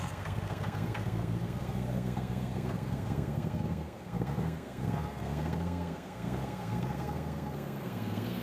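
A vehicle engine running and revving, its pitch rising and dropping in steps, then fading out near the end.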